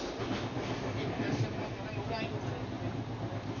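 Running rumble of a double-decker AC express passenger coach heard from inside, with irregular clicks as the wheels pass over rail joints and points in a station yard.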